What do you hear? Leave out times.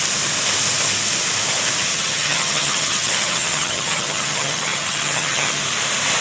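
Steady rushing splash of a pond fountain's jet falling back onto the water, unchanging throughout.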